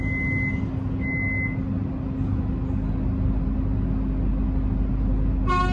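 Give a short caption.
Interior of a Metro X'Trapolis electric train at a platform over a steady electrical hum.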